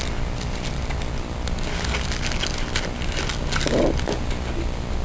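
Clear plastic packaging around a small camera crinkling, with a few scattered sharp clicks, as it is handled and set down on a table, over a steady low background rumble.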